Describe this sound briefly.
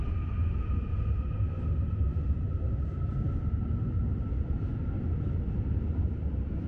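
Commuter electric train of the Gyeongui–Jungang Line running on the rails, heard inside the car.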